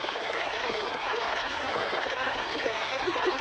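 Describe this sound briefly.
Small waterfall: water pouring and splashing in a steady, unbroken rush that is bright and hissy, with little deep rumble.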